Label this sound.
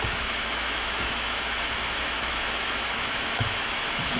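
computer clicks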